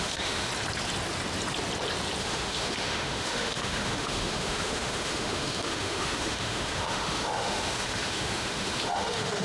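Steady rain falling, with scattered small drip ticks.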